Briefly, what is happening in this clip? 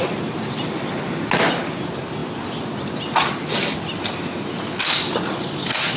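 Sharp clicks of a Tomb Guard sentinel's metal-tapped heels striking the stone plaza as he marches.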